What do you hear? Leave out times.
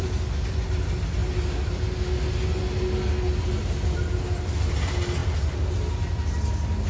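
Freight train of covered hopper cars rolling past: a steady low rumble of steel wheels on rail.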